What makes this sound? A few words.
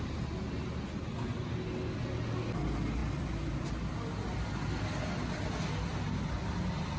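engine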